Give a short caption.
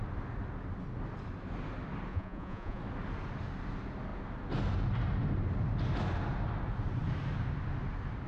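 Ice hockey play close to the goal: skate blades scraping the ice amid steady rink noise.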